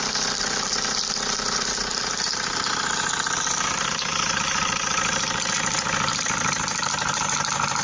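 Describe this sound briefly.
Scratch-built double-acting model steam engine running steadily, a rapid, even beat from its piston and valve gear.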